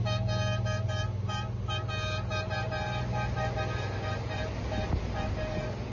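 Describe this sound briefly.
Heavy truck's engine droning steadily, heard from inside the cab while driving on the highway.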